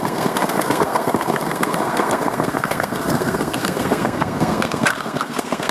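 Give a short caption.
Skateboard wheels rolling on smooth concrete, a steady rumble broken by sharp clacks and knocks from the board and wheels every so often.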